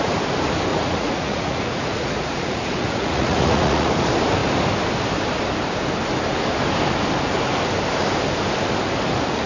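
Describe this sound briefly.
Mediterranean surf.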